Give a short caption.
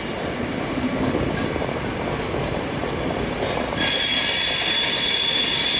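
Train wheels squealing on the rails over a steady low rumble of a passing train.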